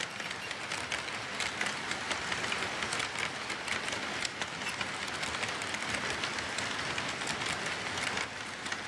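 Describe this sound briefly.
HO-scale model freight cars rolling past on the track, their small wheels making a steady rattling hiss full of fine clicks.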